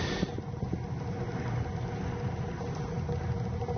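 Steady low mechanical hum throughout, with a brief rustling hiss at the very start.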